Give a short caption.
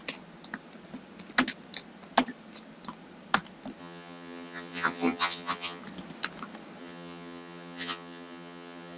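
Typing on a computer keyboard in irregular bursts.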